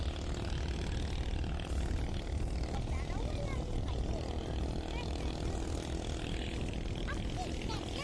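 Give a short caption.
A vehicle driving along a road: a steady, loud, low rumble of engine and road noise that runs throughout.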